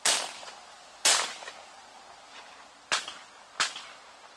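Four shotgun shots: two about a second apart, then two more close together later on, the later pair a little quieter. Each is a sharp bang with a brief ringing tail.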